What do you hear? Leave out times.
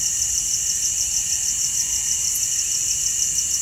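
Night insect chorus of crickets trilling steadily.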